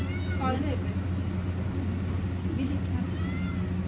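Steady low hum of a room air cooler's fan. Short, high-pitched voice sounds come in about half a second in and again near the end.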